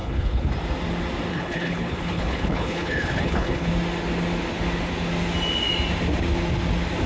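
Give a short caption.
An R211A subway train pulls into the station on the far track, its wheels rumbling and clicking over the rail joints, growing louder as it nears.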